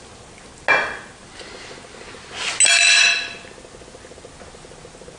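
A fork clinking against a dinner plate twice, a short clink about half a second in and a louder one about two and a half seconds in that rings for most of a second.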